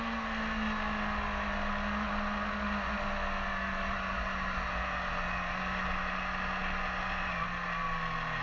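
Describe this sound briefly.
BMW S1000RR inline-four engine heard onboard at track speed.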